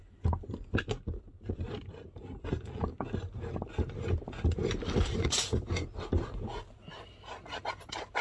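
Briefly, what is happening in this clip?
A metal tin of Spam being worked open and emptied on a wooden cutting board.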